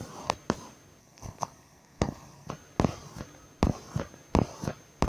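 Sharp, light clicks of fingers tapping a smartphone touchscreen, about nine at irregular intervals.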